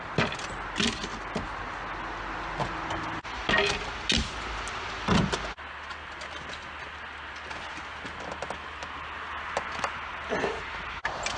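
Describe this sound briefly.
Boot kicks knocking against a pickup truck's door window.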